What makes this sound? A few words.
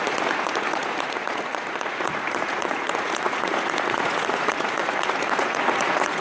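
applause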